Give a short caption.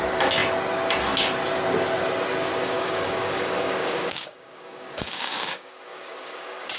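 Wire-feed (MIG) welder: a steady hum with a few sharp metallic clicks as the steel bracket and bolts are set in place.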